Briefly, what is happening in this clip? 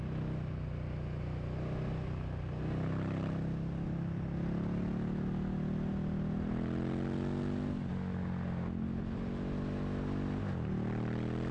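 Motorcycle engine running under way, its pitch rising and falling with the throttle and gear changes.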